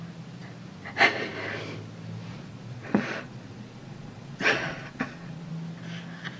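A person's sharp, gasping breaths, three of them a second and a half to two seconds apart, in an emotional reaction, with a hand over the mouth for the later ones. A faint steady low hum runs underneath.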